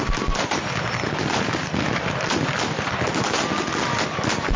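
Black-powder muzzle-loading muskets of a shooting team firing at will along the line, many shots a second, irregular and overlapping.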